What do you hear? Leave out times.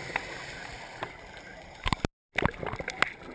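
A scuba diver breathing through a regulator underwater.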